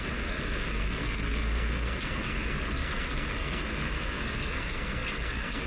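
Steady background noise: an even hiss with a low rumble underneath and faint scattered ticks.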